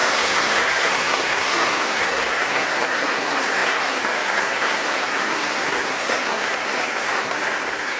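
Congregation applauding; the clapping starts suddenly and holds steady and full.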